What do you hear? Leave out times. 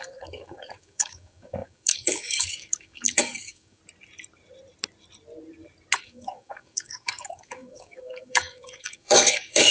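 Close-up eating sounds of a person chewing and slurping Korean spicy instant noodles: small wet mouth clicks.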